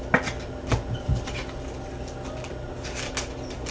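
Trading cards and their packaging handled on a desk: light rustling and clicking with a few sharp taps and knocks in the first second and a half, over a steady low hum.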